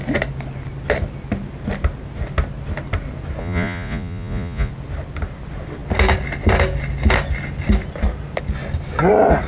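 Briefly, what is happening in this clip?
Irregular metallic clanks and clicks from a manual tire changer as its steel bar is levered around the rim of a heavy truck tire.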